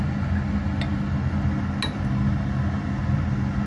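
Steady low mechanical hum with a few light clicks about a second apart, the sharpest about two seconds in.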